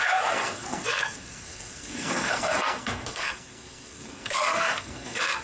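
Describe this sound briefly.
Metal spoon stirring and scraping chicken pieces around an aluminium frying pan, in repeated strokes, with a low sizzle from the pan underneath.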